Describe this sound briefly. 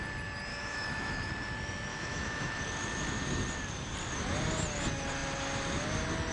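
Electric motor and pusher propeller of a Bixler 2 foam RC plane whining steadily under heavy wind rush on the onboard microphone.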